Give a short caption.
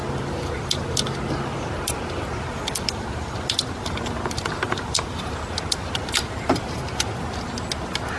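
Scattered, irregular light clicks and crackles of a corrugated plastic split wire loom being handled as wires are pushed into it by hand.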